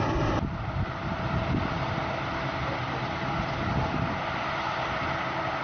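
Claas Lexion 660 combine harvester running close by with several steady tones, cut off abruptly under half a second in. After that, a quieter low, uneven rumble of a Claas combine harvester working further off.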